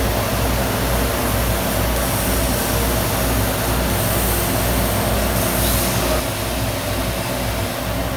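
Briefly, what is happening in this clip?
Laser cutter running.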